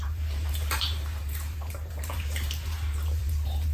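Wet chewing, lip-smacking and small mouth clicks of people eating soft baked sweet potatoes, over a steady low hum.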